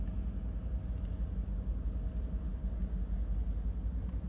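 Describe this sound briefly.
Deep, steady rumble of a large ship's engines as it passes close by, with a faint machinery hum on top.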